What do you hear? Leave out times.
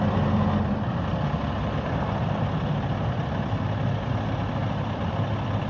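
A 2006 Kenworth T800 truck tractor's diesel engine running as the truck is driven slowly.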